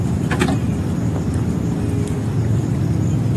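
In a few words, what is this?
insects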